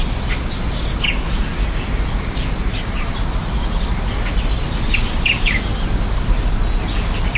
birds call, Dog sounds, Traffic sound